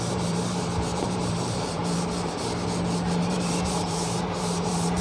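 A cloth duster wiping marker ink off a whiteboard: continuous rubbing and scrubbing strokes, over a steady low hum.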